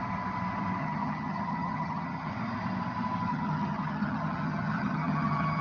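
Model trains rolling past on a layout track: a steady low rumble and hum of the locomotive motors and wheels on the rails, with faint steady whines above it. It grows a little louder near the end as a second set of locomotives comes up close.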